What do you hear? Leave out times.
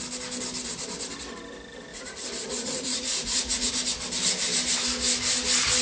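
Dry pastel being rubbed into pastel paper by hand in fast, scratchy back-and-forth strokes.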